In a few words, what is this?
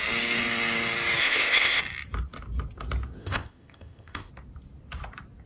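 toy drill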